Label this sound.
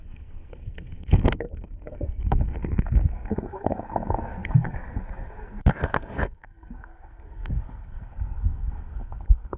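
water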